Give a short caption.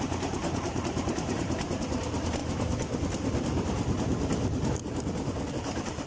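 Motor-driven sugarcane juicer running steadily: its gear train and crushing rollers clatter with a dense, rapid ticking while cane is pressed through.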